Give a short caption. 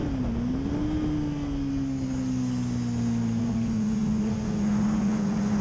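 Motorcycle engine running hard on a race track, its pitch rising and falling through the gears, with heavy wind rush over the camera.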